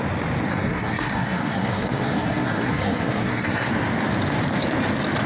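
Birds giving scattered short, high calls and chirps over a steady low background rumble.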